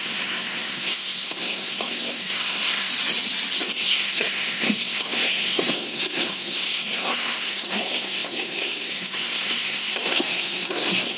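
Food frying and sizzling in a steel wok as steamed taro leaves and shrimp are stirred with a steel spatula, the spatula repeatedly scraping and knocking against the pan.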